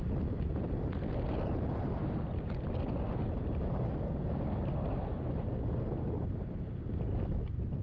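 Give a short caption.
Wind buffeting the microphone of a camera moving along a street, over the low, steady rumble of vehicle traffic.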